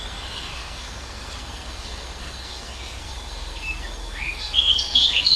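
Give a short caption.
Small songbirds singing in three long bouts of rapid, high chirping notes, with a faint steady low hum underneath.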